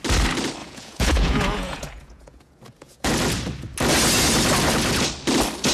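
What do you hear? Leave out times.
Heavy gunfire in a street shootout: rapid volleys of shots from several guns, broken by short lulls.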